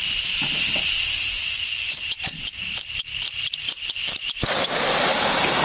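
Hand-held propane torch being lit: about a dozen quick sharp clicks over two seconds, then, about four and a half seconds in, a sudden steady loud hiss as the flame burns. Insects chirp steadily in the background.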